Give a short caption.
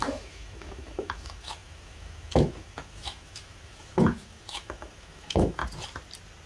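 High-heeled sandals knocking on a hard floor as the wearer steps and shifts her feet.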